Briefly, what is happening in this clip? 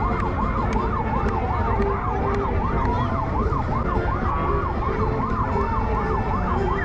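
Several emergency-vehicle sirens sounding at once.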